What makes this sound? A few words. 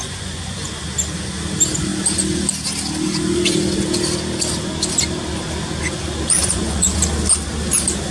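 ambience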